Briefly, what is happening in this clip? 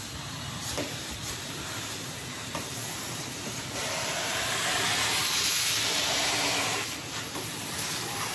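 Numatic Henry cylinder vacuum cleaner running with a steady hiss through its bare metal wand.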